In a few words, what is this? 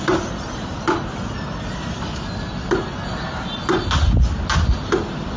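pool cleaning pole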